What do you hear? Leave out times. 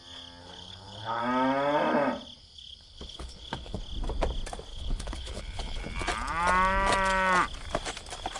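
Cattle mooing: about five separate lowing calls, two short ones early.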